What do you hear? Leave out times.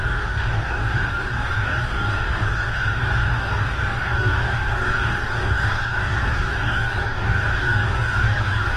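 Steady road and wind noise of a car driving at speed, picked up outside on the bonnet: a constant low rumble with a steady hiss and no changes.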